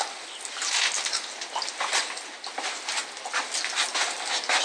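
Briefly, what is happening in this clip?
Tortoises biting and chewing raw vegetables (tomato, cucumber, pepper, lettuce).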